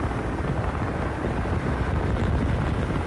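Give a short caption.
Outboard motor running at speed on a planing boat, with rushing water from the wake and wind on the microphone.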